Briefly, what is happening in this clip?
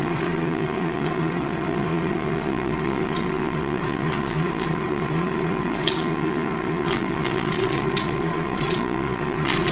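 Frosties flakes shaken from the box into a bowl in small amounts, giving scattered light clicks and rustles, as the portion is topped up to 80 grams. Under it runs a steady hum with several held tones.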